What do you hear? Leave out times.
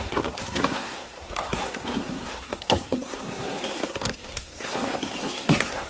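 Splashing and lapping water as a wooden paddle strokes beside a bamboo raft and a swimmer moves alongside, with a few sharp knocks.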